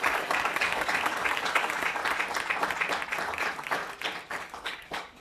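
Audience applauding, a dense patter of hand claps that thins out and fades away near the end.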